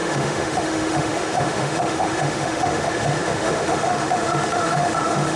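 Sheldon Vernon horizontal milling machine running, its spindle and cutter arbor turning with a steady mechanical hum and an even, rapid ticking several times a second.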